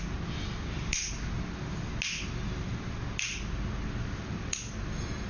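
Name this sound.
finger snap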